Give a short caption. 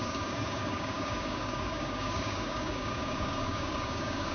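Salmon fillets searing in a dry nonstick frying pan on a hot electric cooktop.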